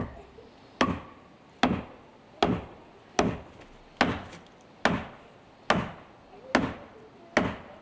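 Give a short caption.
Wooden club knocking on the back of an axe head that is wedged in a log, driving it down to split the wood.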